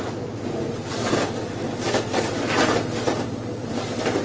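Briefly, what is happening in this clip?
Irregular knocks and clinks of a stainless-steel dish-rack frame being handled and fitted into place, over a steady background hum.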